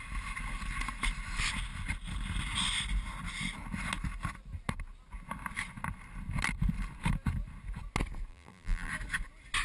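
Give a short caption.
Rumbling wind and handling noise on an action camera's microphone, broken by a string of sharp knocks and clicks as the camera is moved about.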